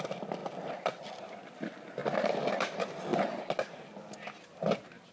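Irregular knocks and scuffs over a low steady rumble, from someone moving fast on foot with a phone in hand, the loudest knock near the end.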